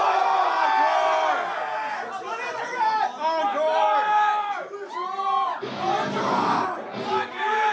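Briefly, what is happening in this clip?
Club crowd shouting and cheering between songs, many voices at once.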